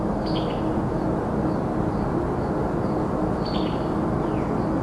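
Steady rush of distant highway traffic with crickets and birds chirping over it. Two short falling bird calls come about four and four and a half seconds in.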